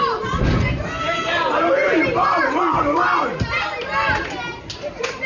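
Small crowd of spectators, many of them children, shouting and calling out over one another, with a thud about half a second in.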